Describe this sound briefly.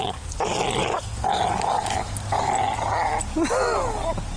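A dog growling in repeated short bursts through a mouthful of rope while hanging from and tugging on a rope toy.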